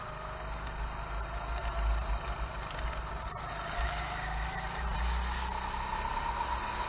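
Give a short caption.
Kart engine running at racing speed, heard on board.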